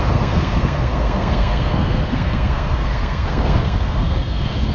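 Wind buffeting the microphone in a steady low rumble, over the wash of choppy water around a small boat.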